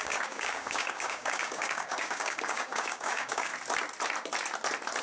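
A small audience applauding steadily, many hands clapping.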